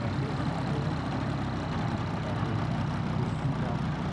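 Hornet HE125 125cc gas engine of a large RC model plane running steadily at low throttle, an even, unchanging engine note.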